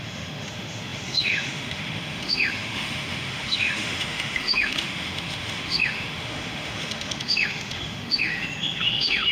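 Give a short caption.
Red-winged blackbird calling while it harasses a bald eagle.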